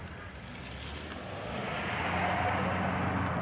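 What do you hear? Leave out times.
Cars moving slowly at close range.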